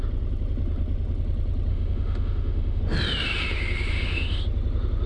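Honda NC750X's parallel-twin motorcycle engine running at low revs with a steady, pulsing low rumble. About three seconds in, a high-pitched sound joins for a second and a half, its pitch falling and then levelling off.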